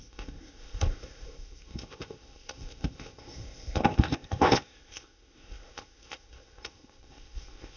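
Knocks, clicks and rustling of someone reaching into a cramped locker and moving things about, with a louder scraping, rustling burst about four seconds in.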